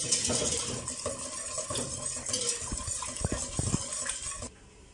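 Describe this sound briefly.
Wire whisk beating milk into a flour-and-ghee roux for béchamel in a stainless steel pot, scraping and clinking against the pot's sides and bottom.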